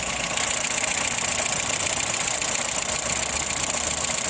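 Ford 1.3-litre four-cylinder petrol engine idling steadily, heard at the open engine bay, with a steady high hiss over it.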